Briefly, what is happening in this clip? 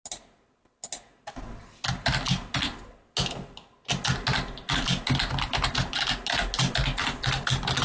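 Typing on a computer keyboard: a few single clicks.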